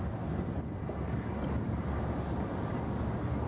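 Steady street ambience of a busy city square: a continuous low rumble of traffic.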